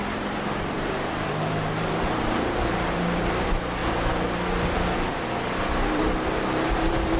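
Inflatable dinghy's outboard motor running under throttle inside a low canal tunnel, its pitch climbing slowly as it speeds up.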